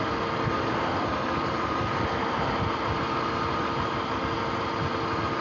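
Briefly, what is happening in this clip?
Sur-Ron X electric dirt bike riding on pavement: a steady whine from the motor and drivetrain over wind rush and road noise.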